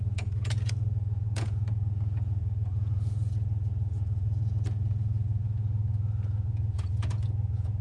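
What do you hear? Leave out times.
Pickup truck engine idling steadily, with scattered sharp knocks and clicks over it.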